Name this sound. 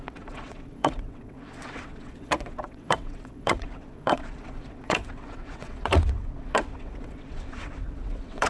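bucksaw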